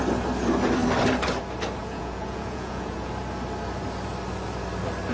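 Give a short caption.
Excavator at work: its engine running with a steady low drone.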